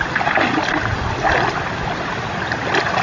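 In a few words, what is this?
water splashing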